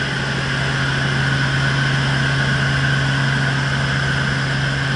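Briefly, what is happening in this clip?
Cabin noise of a Robinson R44 helicopter in cruise flight, heard from inside the cockpit: a steady engine and rotor drone with a strong low hum.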